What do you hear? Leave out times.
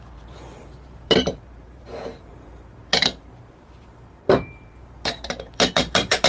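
Metal clinks and knocks from an espresso portafilter set in its stand and a steel dosing cup upended on the dosing funnel.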